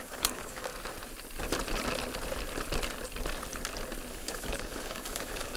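Canyon Spectral:ON electric mountain bike with a Shimano EP801 motor rattling and clattering as it descends a rough, rocky dirt trail: a dense run of clicks and knocks over the rumble of tyres on the ground, louder from about one and a half seconds in.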